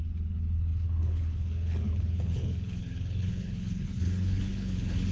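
2003 Ford Focus four-cylinder engine running steadily, loud through its gutted catalytic converter, with a slight miss that the owner expects a new coil pack to fix.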